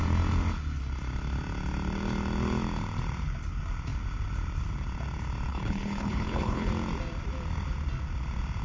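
Dirt bike engine revving up under acceleration and easing off several times as the bike is ridden at speed, with wind rushing over the microphone.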